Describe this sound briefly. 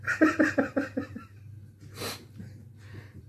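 A man laughing behind his hand.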